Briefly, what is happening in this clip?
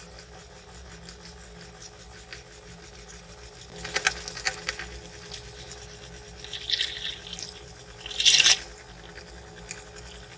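Soapy water dripping and trickling from a miniature cleaning tube into a basin, with foam crackling softly.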